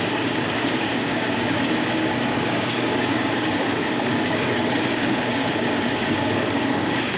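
Machinery running steadily and loudly, with a fast, even rattle.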